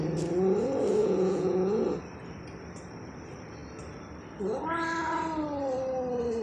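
Domestic cat yowling: a long, wavering, drawn-out call that ends about two seconds in, then after a pause a second long call, starting about four and a half seconds in, that slides down in pitch. It is the cat's yowling after eating.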